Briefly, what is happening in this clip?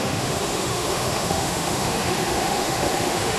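Masala-coated fish deep-frying in coconut oil in a wok, the oil sizzling steadily over a low, even rumble.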